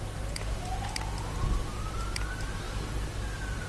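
A siren wailing, its single tone sliding slowly down, then up and down again over the few seconds, with several sharp mouse clicks over a low steady hum.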